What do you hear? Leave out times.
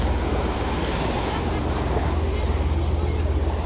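Small waves washing up on a sandy shore.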